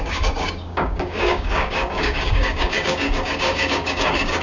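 Hand file rasping in quick back-and-forth strokes against the metal inside a golf cart leaf spring eye, cleaning it out for new bushings, with a brief pause about a second in.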